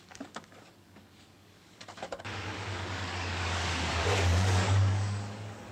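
A car drives past, its engine and tyre noise swelling to a peak about four and a half seconds in and then fading. Before it, a few light clicks and rustles of a packet being handled.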